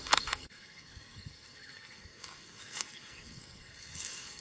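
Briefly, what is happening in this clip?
Rustling and crackling of leafy brush and grass as someone pushes and crouches into the bushes, over a background of insects chirping in short trills.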